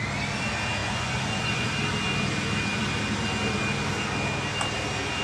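A steady engine drone with a high whine that rises at the start and then holds level.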